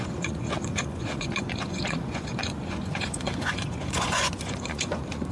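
A person chewing fried onion rings: faint, irregular crunches and mouth clicks.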